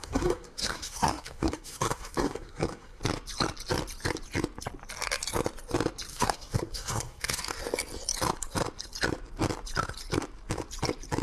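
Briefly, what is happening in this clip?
Thin sheets of ice crunching and cracking as they are bitten and snapped apart by hand. The sound is a dense, continuous run of crisp cracks.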